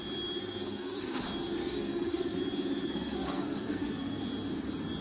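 Automatic play dough extruding and packing machine running: a steady mechanical drone with a faint high, even whine over it.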